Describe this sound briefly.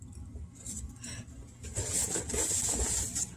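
Packing peanuts and cardboard being handled in a shipping box.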